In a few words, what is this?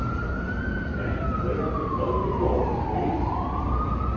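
siren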